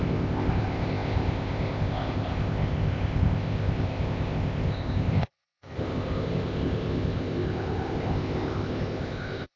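Steady room tone of a busy museum gallery: a constant low hum under a noisy background, with faint indistinct voices of visitors. The sound cuts out completely for a moment about five seconds in.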